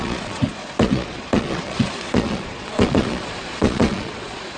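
Aerial fireworks display: a quick, irregular string of about ten bangs from bursting shells, some in close pairs, with a hiss between them; the bangs stop just before the end.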